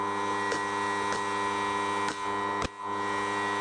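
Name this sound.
nail gun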